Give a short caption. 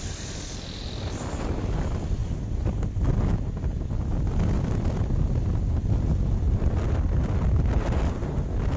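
Wind buffeting the microphone over the rumble of road and engine noise from a moving vehicle, with a few short knocks.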